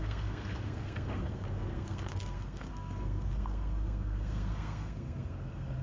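Steady low outdoor rumble, with a few faint clicks about two seconds in.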